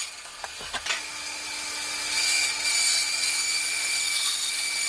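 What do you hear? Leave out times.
Woodworking power tools working pine boards.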